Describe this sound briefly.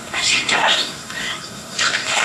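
Pet budgerigar chattering in its cage.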